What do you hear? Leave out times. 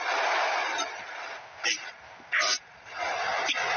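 Radio static hiss that cuts in and out abruptly, with short louder blips, like a spirit box sweeping through stations.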